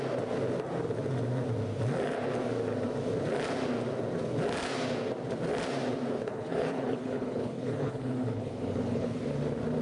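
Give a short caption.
Exhaust of a 2006 Dodge Charger R/T's 5.7-litre Hemi V8 through an aftermarket GIMMIC dual stainless-steel sport muffler. It idles, gives several quick throttle blips.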